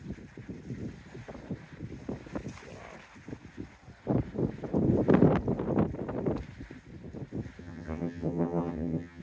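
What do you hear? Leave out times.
Wind buffeting the microphone.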